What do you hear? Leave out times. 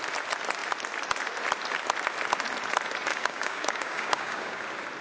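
Audience applauding.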